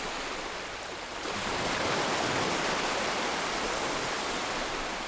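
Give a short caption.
Open sea rushing beneath the ship, mixed with wind.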